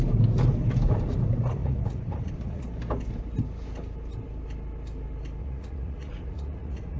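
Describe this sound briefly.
Car interior: road and engine noise fading as the car slows to a stop.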